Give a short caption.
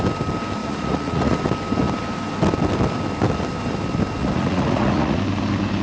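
UH-1Y Venom helicopter running: a steady turbine whine and rotor noise heard inside the cockpit.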